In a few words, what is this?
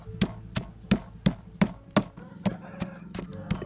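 mortar and pestle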